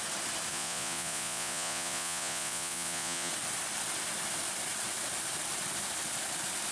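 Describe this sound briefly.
Waterfall and the shallow stream below it pouring and splashing over rocks: a steady rush of water, strongest in its high hiss and unchanging throughout.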